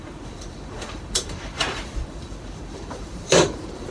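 Adjustment dials on an adjustable dress form being turned: a few soft clicks, then one sharp click about three and a half seconds in.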